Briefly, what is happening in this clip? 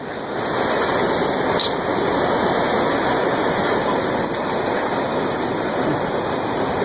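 Steady rush of ocean surf and churning sea water.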